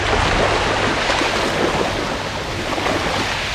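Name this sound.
waves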